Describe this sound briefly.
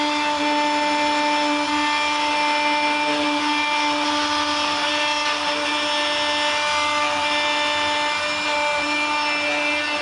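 Houf Robotic CNC router milling black plastic sheet with an end mill: a steady spindle whine of several held tones over the rasp of the cutter chipping the plastic.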